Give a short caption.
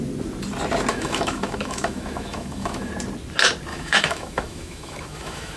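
Light clicks and rattles of a screwdriver and small parts being handled while undoing the motorcycle's battery terminals.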